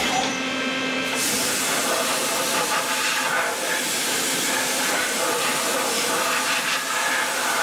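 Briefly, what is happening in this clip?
CNC milling center running steadily with a hum and hiss as an end mill chamfers the keyway of a steel index plate.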